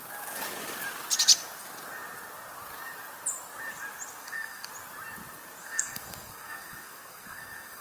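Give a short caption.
A distant flock of geese honking, a faint continuous chatter of many overlapping calls.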